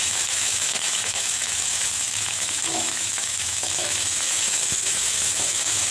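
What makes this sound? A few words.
frying vegetables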